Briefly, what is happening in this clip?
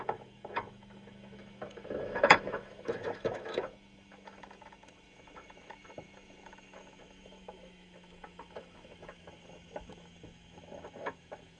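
Underwater sound heard through an action camera's waterproof housing on a baited crab trap: scattered clicks and taps.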